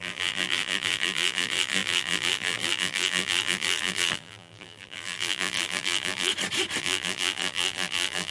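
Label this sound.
hand saw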